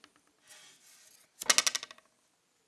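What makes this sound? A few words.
wooden stick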